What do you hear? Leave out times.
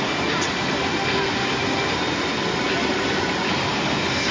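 Steady rush of a mountain stream tumbling over boulders in a small cascade, with faint voices in the background.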